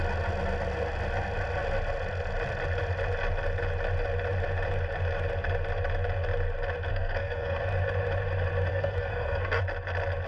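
Kawasaki Ninja sport bike's liquid-cooled 16-valve four-cylinder engine running at a steady cruise, heard close to its muffler along with road noise.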